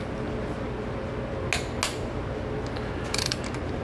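Click-type torque wrench tightening an intake manifold bolt: two sharp clicks about one and a half seconds in, a third of a second apart, as it releases at its set torque, then a brief rattle of the ratchet pawl near the end.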